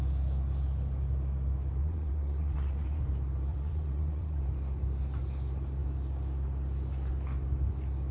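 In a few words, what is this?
puppy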